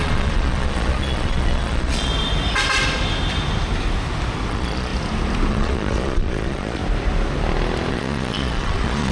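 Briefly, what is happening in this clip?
Busy city street traffic: vehicle engines running in a steady rumble.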